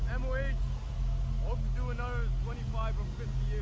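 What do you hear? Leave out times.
A man talking in short phrases over a loud, steady low rumble.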